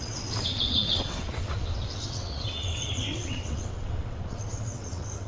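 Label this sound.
bird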